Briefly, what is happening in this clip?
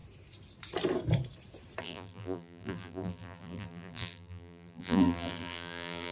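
Small clicks and rustles of coax cable and heat-shrink tubing being handled on a wooden bench.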